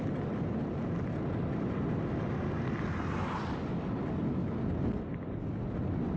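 Wind rushing over the head-mounted camera's microphone on an electric bike at about 52 km/h, a dense low rumble with tyre noise from the asphalt underneath. A brief swell of higher hiss comes about three seconds in.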